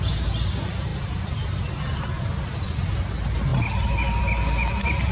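Outdoor background noise: a steady low rumble with a faint high hiss, joined a little past halfway by a short run of evenly repeated high chirps.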